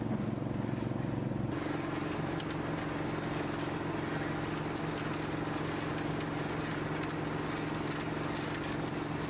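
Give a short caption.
A motor running steadily with a low, even drone. Its tone and loudness shift abruptly several times.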